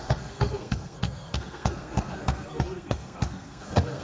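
Hands slapping a large, flour-dusted ball of roti dough in a steady rhythm, about three slaps a second, pausing shortly before the end. Voices are in the background.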